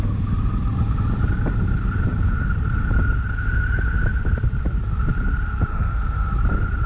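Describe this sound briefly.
Honda CRF1100L Africa Twin's parallel-twin engine running while the motorcycle cruises, heard from a camera mounted on the bike under heavy wind rumble.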